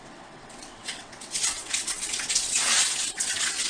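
Foil wrapper of a baseball card pack crinkling and tearing as it is opened by hand, in irregular crackly bursts that start about a second in.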